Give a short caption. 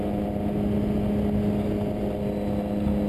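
Ultralight trike's engine at takeoff power, a steady loud drone through the takeoff run and climb-out.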